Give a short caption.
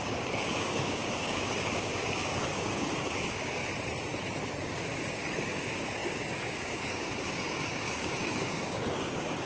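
Shallow, rocky creek rushing over stones.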